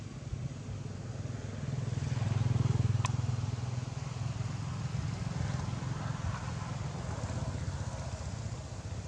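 Low engine rumble of a passing motor vehicle, swelling about two seconds in and slowly fading, with one short sharp click about three seconds in.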